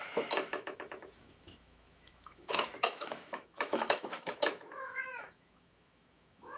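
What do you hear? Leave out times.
A run of quick clicks from handling the kittens and the plastic scale tray.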